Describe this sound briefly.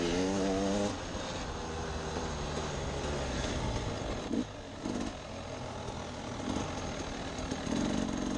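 A 2016 Husqvarna TE300 two-stroke dirt bike engine under way on a trail.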